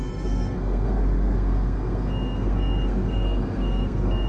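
Penang Hill funicular railway car running, a loud steady rumble with a strong low drone. A high whine with overtones stops under a second in, and from about two seconds in a row of short high beeps sounds, about one every 0.6 s.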